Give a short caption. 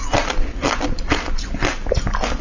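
Close-up biting, crunching and chewing of a frozen yellow passion-fruit treat.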